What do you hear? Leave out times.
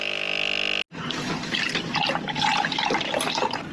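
Home espresso machine making a milk coffee.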